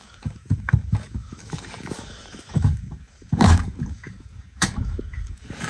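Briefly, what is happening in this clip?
Knocks, clicks and scraping of a plastic in-tank fuel pump module being handled and lifted up out of its tank opening by gloved hands.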